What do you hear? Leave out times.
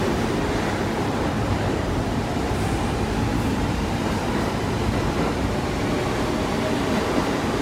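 Pullman Standard R46 subway train running on the track: a steady, loud rumble of wheels on rail, with faint tones that glide in pitch.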